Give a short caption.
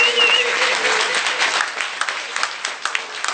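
Audience applauding.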